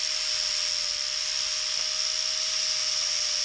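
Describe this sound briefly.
Angle grinder with a blue abrasive disc running steadily at speed, grinding the cut edge of a short section of steel pipe, with a steady whine.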